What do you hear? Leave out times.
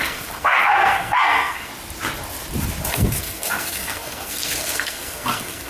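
Dogs barking while play-fighting.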